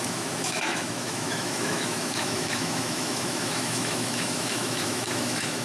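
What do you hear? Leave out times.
Thick Kurobuta pork steak sizzling on a hot teppanyaki griddle.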